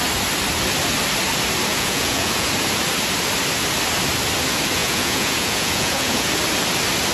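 A tall waterfall plunging into a pool, its falling water making a steady, even rush with no breaks.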